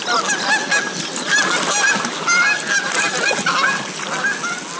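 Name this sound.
birds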